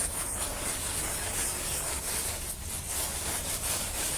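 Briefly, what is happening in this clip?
Stiff-bristled push brush scrubbing a rug soaked in soapy foam, a continuous wet scrubbing made of quick back-and-forth strokes.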